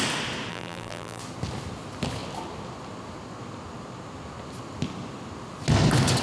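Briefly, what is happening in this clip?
Table tennis ball.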